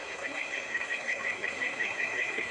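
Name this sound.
chirping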